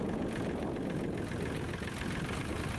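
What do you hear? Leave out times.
Vintage diesel tractor engines running steadily as they pull ploughs, with wind rumbling on the microphone.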